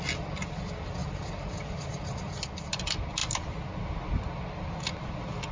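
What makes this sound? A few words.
socket wrench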